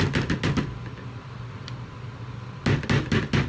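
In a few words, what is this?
soap mold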